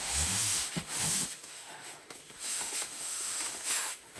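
A large taped cardboard box being lifted from a stack and set on a table, with scraping and rustling of cardboard in several bursts.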